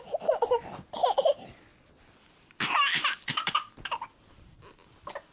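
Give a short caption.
A baby babbling and giggling in several short bursts with pauses between them, the pitch sliding up and down.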